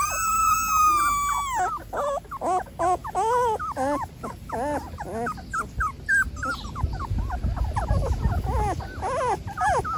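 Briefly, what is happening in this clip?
Several young golden retriever puppies whimpering and squeaking, many short high calls overlapping one another.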